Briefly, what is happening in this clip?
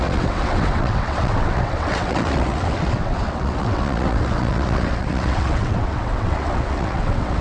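Small sea waves breaking and washing up a sandy beach, a steady surf with wind rumbling on the microphone.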